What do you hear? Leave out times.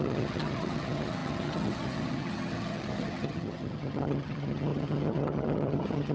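Lifted pickup mud truck's engine running steadily under load as it plows through a flooded mud pit.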